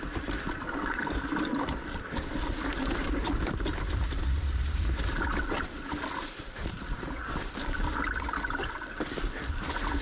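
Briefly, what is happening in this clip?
Mountain bike ridden hard over a rocky trail covered in dry leaves: tyres rumbling and the bike knocking and rattling over rocks, with the rider breathing heavily from the climb.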